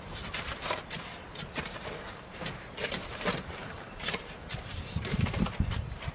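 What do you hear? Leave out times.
Hand shovels and hoes scraping and digging into coarse sand and gravel, with irregular scrapes and clinks of metal tools on stones.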